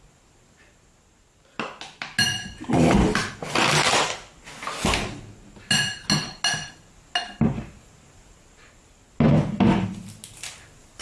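A metal spoon clinking and scraping against a glass mixing bowl of flour, starting about one and a half seconds in. The bowl rings briefly after the sharper hits, and a couple of heavier thuds come near the end as things are set down on the counter.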